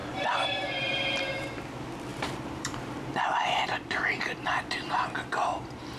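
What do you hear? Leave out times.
Close-miked chewing and crunching of chips.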